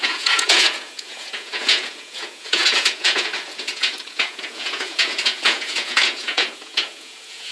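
Sheet-metal outer cover of a paraffin heater clanking, rattling and scraping as it is worked off the heater's base and lifted away, with irregular sharp knocks throughout.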